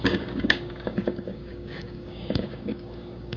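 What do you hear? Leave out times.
Small plastic clicks and taps of LEGO minifigure pieces being handled and snapped together, scattered and irregular over a faint steady hum.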